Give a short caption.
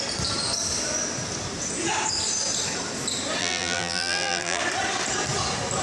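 Live basketball game in a gym: a basketball bouncing on the hardwood court as players dribble and run, with many short high-pitched sneaker squeaks. Spectators and players call out and talk throughout, the sound echoing in the large hall.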